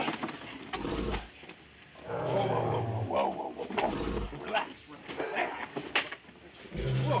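Low, steady-pitched roaring growls, one about two seconds in lasting about a second and another near the end, with deep thuds between them and scattered vocal noises.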